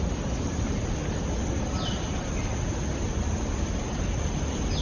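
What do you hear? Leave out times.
Steady high-pitched drone of a forest insect chorus.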